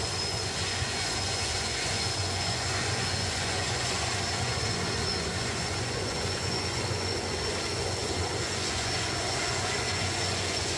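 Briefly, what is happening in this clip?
Erickson S-64 Air-Crane heavy-lift helicopter running on the ground with its rotors turning: a steady, even roar of its twin turboshaft engines and rotors, with a constant high turbine whine over it.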